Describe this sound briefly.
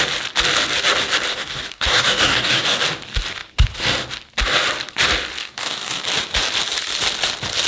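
Plastic bag crinkling and rustling as cookies are crushed into crumbs inside it, a dense crackling with sharp crunchy clicks.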